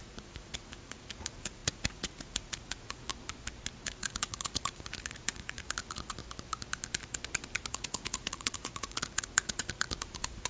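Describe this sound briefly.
Long acrylic fingernails tapping on front teeth close to a wired earphone microphone.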